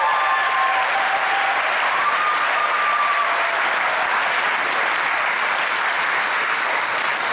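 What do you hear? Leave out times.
Large theatre audience applauding steadily.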